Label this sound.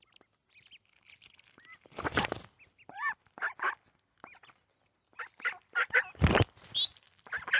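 duck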